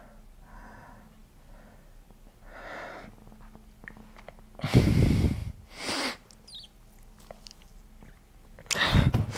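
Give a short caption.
A man's heavy, noisy breathing: a few faint breaths.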